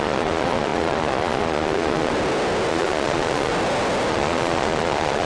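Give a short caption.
Loud, steady rush of air over the onboard camera of a SkyCruise 2400 RC model plane in flight, mixed with its brushless electric motor and folding propeller running.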